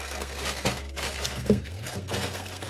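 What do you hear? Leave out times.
Clear plastic bag crinkling and rustling irregularly as a tripod wrapped in it is handled and slid out.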